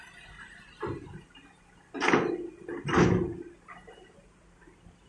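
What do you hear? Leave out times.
Hitachi excavator bucket dumping soil into a dump truck's bed.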